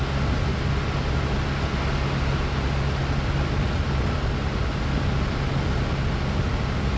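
Cessna 172's piston engine and propeller running with a steady drone, heard from inside the cockpit.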